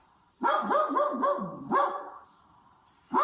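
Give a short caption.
Recorded dog barks from a children's animal-sounds video, played back through a Bluetooth speaker.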